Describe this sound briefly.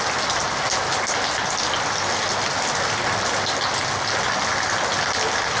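Steady rain falling: a constant hiss with many small, sharp raindrop ticks scattered through it.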